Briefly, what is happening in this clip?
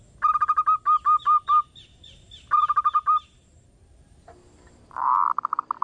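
Female zebra dove (perkutut) calling in the rapid 'ngerot' style used as a lure call.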